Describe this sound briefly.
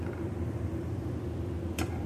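A spatula knocks and scrapes against a nonstick frying pan a handful of times while a pancake is lifted out, over a steady low hum.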